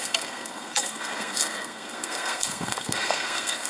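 Leaves and grass rustling as someone pushes through streamside brush, with scattered light clicks of gear being handled and two sharp snaps, about a second in and about two and a half seconds in.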